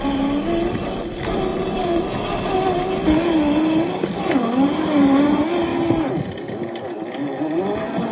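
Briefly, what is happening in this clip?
Electric 550-size 21-turn brushed motor and gearbox of a 1/10-scale RC4WD TF2 crawler whining, the pitch gliding up and down as the throttle changes.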